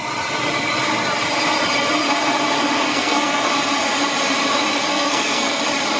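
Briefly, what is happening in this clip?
Queensland Rail electric multiple-unit train running into the station alongside the platform.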